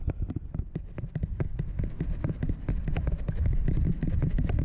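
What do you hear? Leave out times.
Jostling noise from a camera strapped to a walking dog.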